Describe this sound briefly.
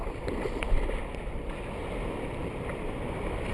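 Sea water sloshing and small waves splashing around a camera at the waterline, with the splashing of Staffordshire bull terriers swimming through the surf.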